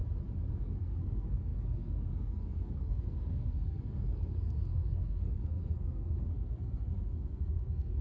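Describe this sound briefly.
Steady low rumble of a car being driven, heard from inside the cabin: engine and tyre noise.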